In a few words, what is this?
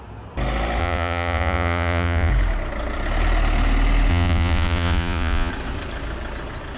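van engine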